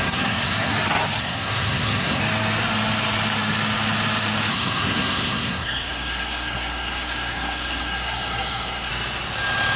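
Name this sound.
excavator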